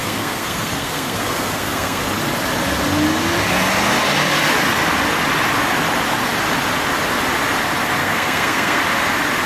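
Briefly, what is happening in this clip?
City street traffic noise: a steady hum of cars at an intersection.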